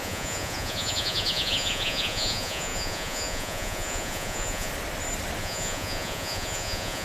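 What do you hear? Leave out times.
Small birds singing quick runs of repeated high notes over a steady background rush.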